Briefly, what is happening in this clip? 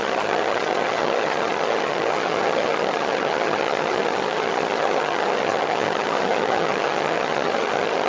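Shallow river rippling steadily over a stony bed, a constant rushing murmur of water.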